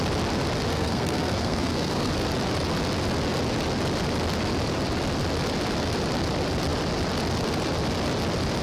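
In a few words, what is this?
airplane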